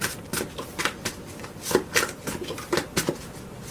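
A deck of tarot cards being shuffled by hand, one packet fed onto the other in a run of short card slaps and riffles, about three a second and unevenly spaced.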